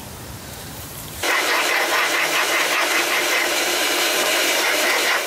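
Flat hand file rasping in repeated strokes inside the cut end of a piece of metal square tubing, deburring it. The strokes start about one and a half seconds in and stop shortly before the end.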